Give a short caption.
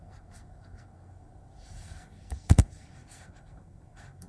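Scattered faint clicks and taps at a computer as windows and slides are switched.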